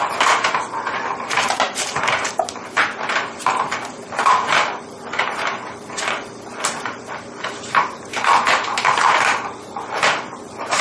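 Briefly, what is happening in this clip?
Plastic balls rolling and rattling around a plastic cat track toy as kittens bat at them: an irregular clatter of clicks and knocks with short runs of rolling noise.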